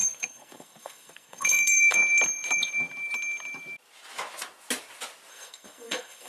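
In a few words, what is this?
bell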